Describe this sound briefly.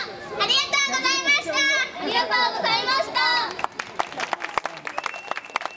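Girls' voices shouting a short call-and-response chant in unison into microphones, in several quick phrases.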